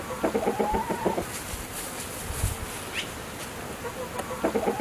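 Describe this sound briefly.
Domestic chickens clucking.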